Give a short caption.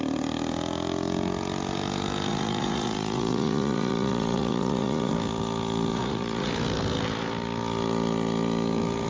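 Yamaha QA50 minibike's 50cc two-stroke single-cylinder engine running under way.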